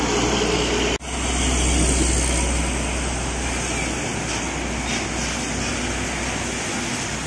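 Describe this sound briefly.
Heavy diesel trucks and motorcycles passing close by on a highway, engines running with tyre noise.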